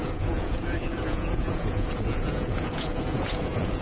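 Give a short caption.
Outdoor crowd ambience: indistinct voices over a steady low wind rumble on the microphone and a faint steady hum, broken by a few sharp clicks.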